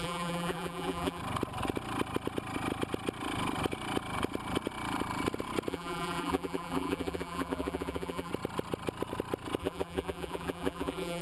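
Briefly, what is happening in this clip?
Trials motorcycle engine heard from on board the bike, running at low speed and repeatedly blipped, its pitch rising and falling with each quick rev as the bike is picked over steep, rough ground.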